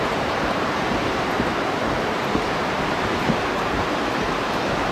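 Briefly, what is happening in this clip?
Steady rushing of the Yoshino River flowing below.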